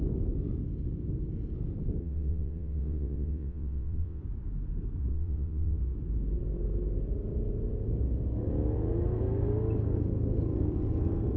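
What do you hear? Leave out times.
Steady wind rumble on an action camera's microphone while riding.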